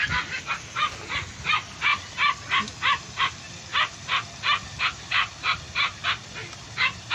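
An animal calling over and over: a rapid, even series of short, high-pitched calls, about three a second, that stops shortly before the end.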